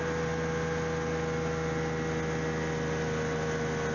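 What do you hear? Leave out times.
Light aircraft's piston engine and propeller droning steadily, heard from inside the cabin.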